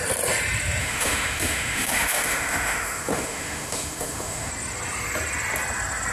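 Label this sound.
pliers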